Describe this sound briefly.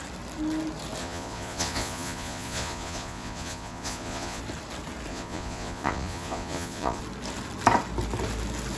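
Oiled medium semolina being rubbed by a plastic-gloved hand against a stainless steel bowl: a steady grainy rustle.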